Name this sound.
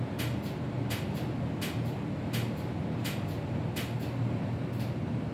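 machine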